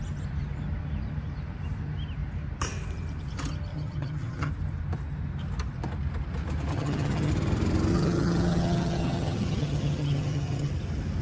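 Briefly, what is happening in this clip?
Outdoor ambience with a steady low rumble.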